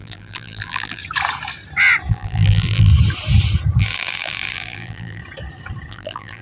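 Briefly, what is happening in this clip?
Water splashing and dripping as hands work in the shallows at a rocky edge.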